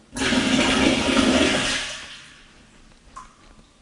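Bleach poured from a glass measuring cup into a large plastic water cistern through its top opening, splashing down into the tank: a steady liquid rush of about two seconds that tails off.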